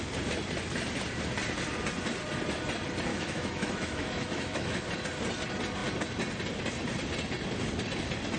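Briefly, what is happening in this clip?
Freight train of covered hopper cars and tank cars rolling past: steady, loud noise of steel wheels on rail, with a fast patter of clicks from the wheels.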